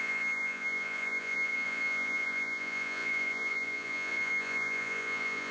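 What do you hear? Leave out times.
1997 Kirby G5 upright vacuum with a metal fan, running in blower mode: a steady rush of air with a high, even whine.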